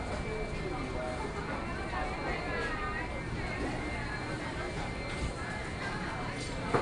小港區三苓里, Kaohsiung City - Traditional Market
Walking in traditional markets